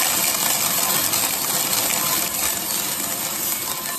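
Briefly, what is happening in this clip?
600 g of green coffee beans tumbling and rattling in the drum of a 3 kg Mill City coffee roaster turning at 80 rpm.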